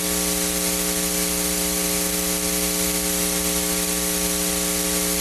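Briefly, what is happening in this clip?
Steady electrical mains hum with a buzzy edge and a faint hiss, unchanging and with no voices or room sound coming through.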